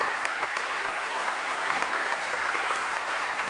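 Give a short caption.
A large audience in a hall applauding steadily.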